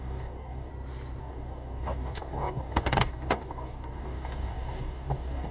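Steady low rumble of a car driving, heard from inside the cabin, with a quick cluster of sharp clicks and rattles about two and a half seconds in.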